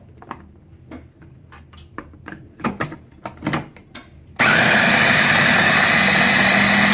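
Plastic clicks and knocks as the lid and motor unit of an Intertronic electric mini chopper are fitted onto its bowl, then, about four and a half seconds in, the chopper's motor starts and runs steadily, its blade mincing cooked beef.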